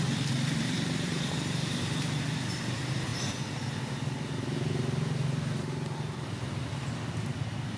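A motor vehicle's engine running steadily, a constant low hum with a noisy haze above it.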